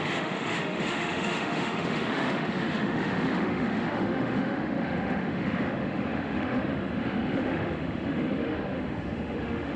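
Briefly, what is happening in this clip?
Boeing 777 jet airliner landing.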